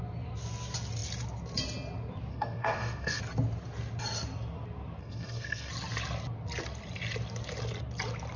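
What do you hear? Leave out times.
Kitchen knife chopping leek on a wooden cutting board.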